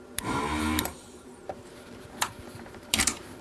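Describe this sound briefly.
Electric desoldering gun's vacuum pump running in short bursts while the pins of a 74LS367 chip are desoldered from the circuit board.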